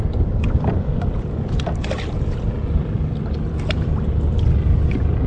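Wind buffeting the action-camera microphone and water lapping against the kayak's hull make a steady low rumble, with scattered light clicks and knocks and a faint steady hum underneath.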